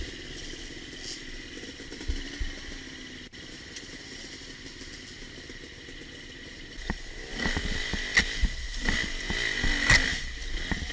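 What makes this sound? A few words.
dirt bike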